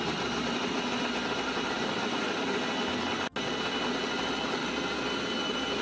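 Electric mixer grinder running at speed with a steady motor whir, blending a wet batter of flour, egg, sugar and water in its steel jar. There is a momentary break about three seconds in.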